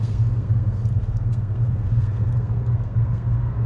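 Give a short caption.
A steady low mechanical hum throughout, with scattered small clicks and snaps from hands picking tomatoes off the vines.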